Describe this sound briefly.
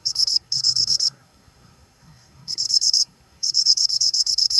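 A cricket trilling in short high-pitched bursts, mostly in pairs, six bursts in all with quiet gaps between them.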